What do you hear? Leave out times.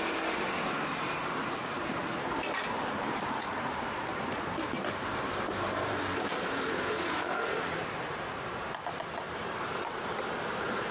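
A motor vehicle passes on the street.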